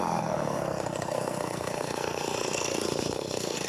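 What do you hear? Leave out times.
Large two-stroke chainsaw.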